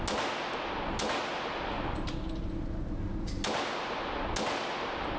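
Glock pistol firing .357 SIG through a ported Lone Wolf conversion barrel: five shots, three about a second apart, then a pause of about two seconds and two more. Each shot rings on in the echo of an enclosed brick-walled indoor range.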